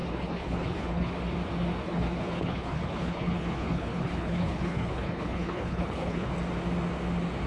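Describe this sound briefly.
Train locomotive at the platform running with a steady, even hum, with a few faint clicks.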